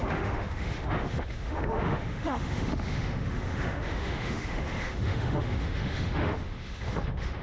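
Wind buffeting the microphone of a moving skier, with skis scraping and hissing over hard-packed groomed snow in repeated short swishes as the edges bite through turns.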